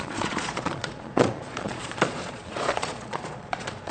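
Plastic water barrier sheet crinkling as it is peeled off a car door's inner panel, with a few short knocks and clicks of the wiring harness against the metal door shell.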